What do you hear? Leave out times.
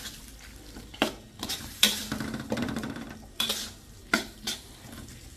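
Metal spatula scraping and clinking irregularly against a steel wok while stirring a frying sardine and potato mixture, with a low sizzle underneath.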